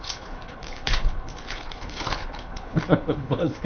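Foil wrapper of a trading-card pack being torn open and crinkled, in irregular crackling strokes with the sharpest rip about a second in. A man's voice comes in near the end.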